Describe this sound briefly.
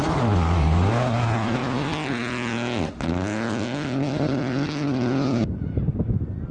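Rally car engine revving hard on a gravel stage, its pitch climbing and dropping repeatedly with gear changes and throttle lifts, while stones and gravel spray from the tyres.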